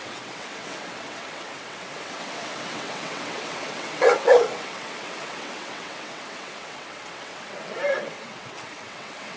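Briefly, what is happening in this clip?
A dog barking.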